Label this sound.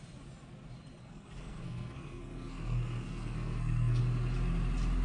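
vehicle engine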